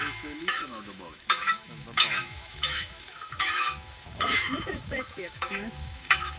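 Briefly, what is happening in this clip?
Pelmeni frying in a large metal pan, hissing steadily.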